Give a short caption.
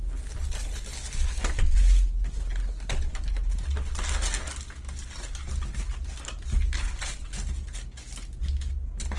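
Foil-wrapped Topps Chrome Formula 1 trading card packs rustling and crinkling as they are lifted out of a cardboard hobby box and stacked, with many small clicks and taps of packs and box. A steady low hum runs underneath.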